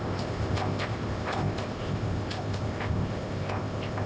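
Computer mouse clicking lightly and irregularly, about a dozen clicks, while the clone stamp is dabbed over a photo, over a faint low electrical hum.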